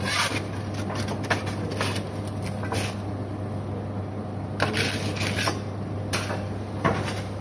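Scattered light knocks and clicks, roughly one a second, over a steady low hum.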